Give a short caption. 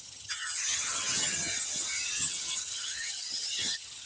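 Angle grinder with a sanding disc grinding out a void in a fibreglass boat hull's bottom.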